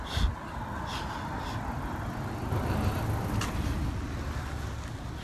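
Steady low rumble of road traffic, swelling a little midway, with a few light footsteps on the road.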